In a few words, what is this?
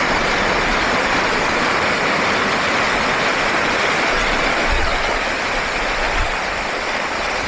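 wind and water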